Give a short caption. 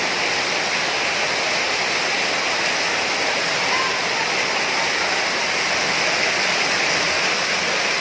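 Steady rushing water noise of heavy rain and floodwater on a waterlogged street.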